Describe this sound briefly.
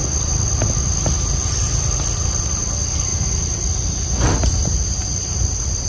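Steady high-pitched drone of insects, two close pitches held without a break, over a low rumble.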